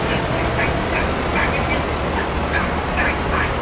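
Short, high-pitched animal calls repeating irregularly, several a second, over a steady low hum.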